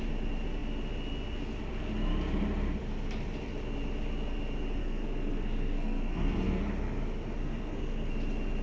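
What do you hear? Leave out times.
Mercedes-Benz Citaro city bus engine idling at a stop, with a thin high whine that comes and goes.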